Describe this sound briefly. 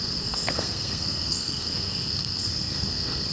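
Insects trilling in a steady, high, unbroken drone.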